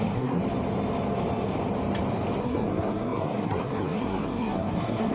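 London Underground train running at speed, heard from inside the carriage: a steady rumble of wheels on rail with an even hum and a few faint clicks.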